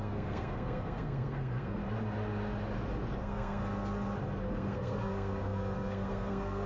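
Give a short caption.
Race car engine heard from inside the cockpit at speed, over tyre and road noise.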